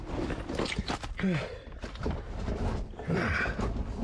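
A man grunting with effort as he squeezes and climbs up through a narrow rock opening: two short grunts that fall in pitch, the second and louder one near the end. Between them come scuffs and scrapes of clothing and feet on rock and gravel.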